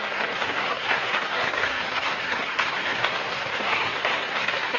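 Heavy rain falling steadily, an even hiss with no letup.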